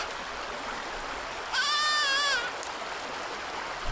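Spanish goat kids bleating high-pitched: the end of one bleat at the start, a full bleat of about a second around the two-second mark, and another starting near the end. A steady rush of creek water runs underneath, and a low rumble comes in near the end.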